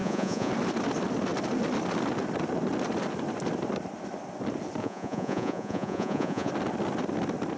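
Wind rushing over the microphone at an open window of a moving tram, over the tram's running noise. It is a loud, steady rush that eases briefly about halfway through.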